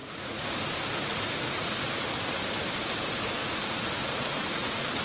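Small creek waterfall splashing into a rock pool: a steady rushing of water, fading in at the start.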